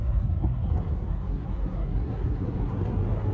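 Steady low rumble of outdoor background noise: wind on the microphone mixed with road traffic.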